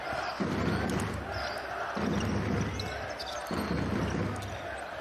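A basketball being dribbled on a hardwood court, with the general din of an arena crowd around it.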